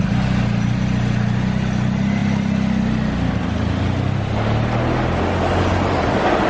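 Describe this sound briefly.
Keihan Otsu Line electric train running past close by on street-running track.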